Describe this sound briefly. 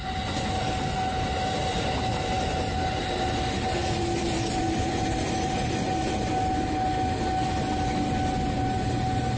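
A KRL commuter electric train passing close by, its wheels rumbling over the rails. Over it, the level crossing's warning alarm sounds one steady, unbroken high tone the whole time.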